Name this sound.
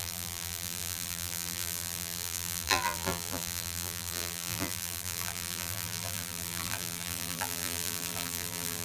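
frying food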